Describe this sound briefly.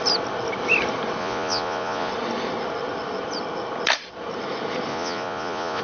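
Metal clicks and clacks of an AR-style rifle being handled, the magazine being seated and the action worked.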